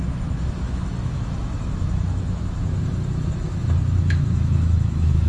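Small motorcycle being ridden: a steady low rumble of engine and road noise, growing louder about three and a half seconds in.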